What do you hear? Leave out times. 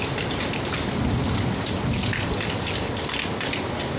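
Steady rain.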